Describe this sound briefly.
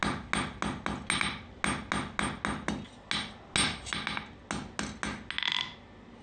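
A hand hammer forging a small piece of red-hot steel on an anvil.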